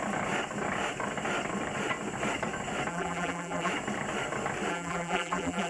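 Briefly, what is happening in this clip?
1874 Lidgerwood single-drum, two-cylinder steam hoist running on steam, a rapid continuous run of exhaust beats with escaping steam.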